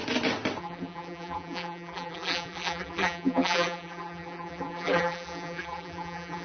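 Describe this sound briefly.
Cardboard packaging handled and opened by hand: scraping, rubbing and tapping of cardboard in irregular clusters.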